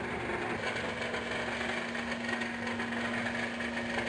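Small rotary paddy grain dryer running steadily, a constant mechanical hum with one unchanging tone.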